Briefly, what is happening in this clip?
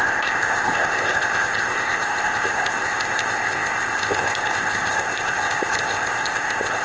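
Underwater coral reef ambience: a steady hiss sprinkled with irregular sharp clicks and crackles, the typical crackle of snapping shrimp.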